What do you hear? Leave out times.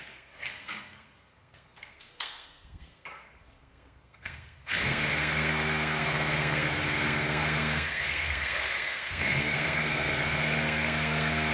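A few scattered knocks and clicks.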